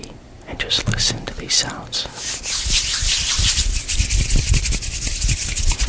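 Hands rubbing together close to a microphone: a dense, scratchy swishing that starts about halfway in, with low bumps underneath.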